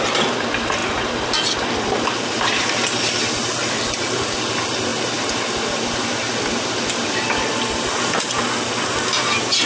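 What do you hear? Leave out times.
Steady hiss of home-video camcorder audio, with scattered faint clicks and light knocks.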